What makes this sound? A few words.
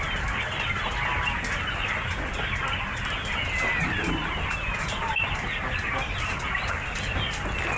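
quail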